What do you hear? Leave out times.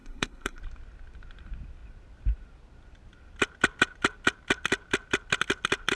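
Paintball markers firing.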